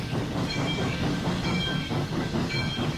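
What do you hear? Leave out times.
Steam locomotive running: fast, regular chuffing over a low rumble, with steady rain throughout. A high ringing comes and goes several times.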